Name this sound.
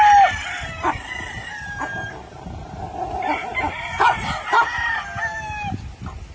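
rooster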